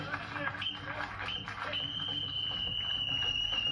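A high, steady signal tone marking the end of a timed round: two short blips about a second in, then a held note of about two seconds that cuts off suddenly, over crowd noise and talk.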